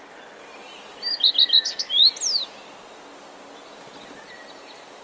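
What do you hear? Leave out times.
A songbird singing.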